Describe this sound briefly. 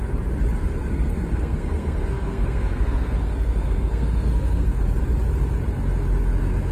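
Steady road and engine noise heard inside a car cruising on a rain-wet highway, mostly a deep rumble with tyre hiss above it.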